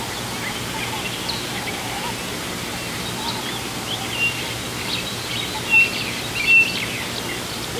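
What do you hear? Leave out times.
Wild birds calling.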